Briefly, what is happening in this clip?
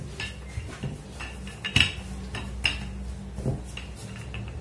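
Wooden rolling pin knocking and clacking against the work surface while rolling out a sheet of dough: an irregular run of light knocks.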